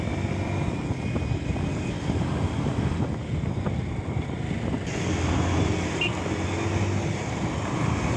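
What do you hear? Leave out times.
Motorcycle engine running at riding speed under a steady rush of wind and road noise.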